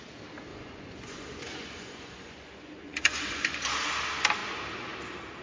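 Carrom shot: the striker clacks against the carrom men with a sharp, loud click about halfway through, followed quickly by two more clicks as the pieces knock together and against the board's frame.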